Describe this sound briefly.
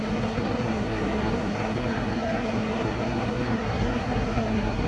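Metal lathe running at a steady speed, its motor and drive giving a continuous even hum.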